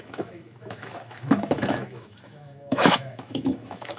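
Indistinct talking, then about three seconds in a brief sharp rip of plastic shrink wrap being torn open on a Panini Select trading-card box.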